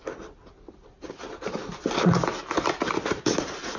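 A sealed mailing bag being worked open by hand: after about a second of near quiet come scattered faint rustles and small clicks.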